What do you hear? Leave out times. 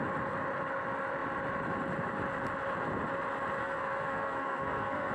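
Joyor S5 electric scooter cruising at a steady speed: the motor's steady whine holds one pitch over wind buffeting the microphone and tyre noise.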